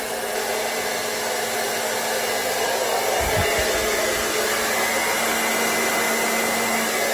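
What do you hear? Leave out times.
Hand-held hair dryer on a cool, low setting, blowing steadily with a faint whine, its hiss changing a little as it is moved about.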